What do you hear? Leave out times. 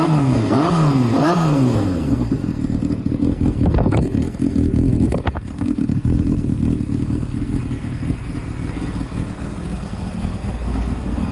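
Honda CB400Four inline-four running through a 4-into-2-into-1 full exhaust. It idles.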